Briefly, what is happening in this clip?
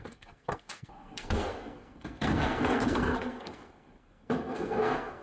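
Handwork on a Bosch Serie 6 dishwasher's sheet-metal lower front panel: a screwdriver clicking and scraping as the Torx screws are undone.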